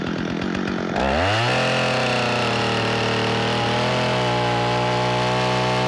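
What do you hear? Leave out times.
Two-stroke chainsaw idling.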